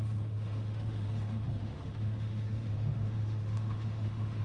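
Boat engine idling: a steady low hum.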